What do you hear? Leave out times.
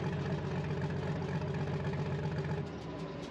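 Pro stock pulling tractor's diesel engine running at a steady speed.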